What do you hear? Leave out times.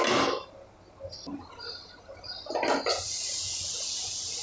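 Cookware clattering: a pan lid and utensil knocking against a steel frying pan in a few short bursts.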